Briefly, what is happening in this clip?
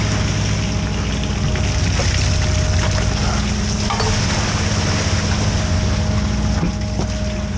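A fishing boat's engine running steadily under a hiss of sea-water spray and wind.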